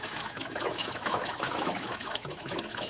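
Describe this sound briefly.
Water pouring steadily from a large plastic water bottle into a metal cooking pot, filling it.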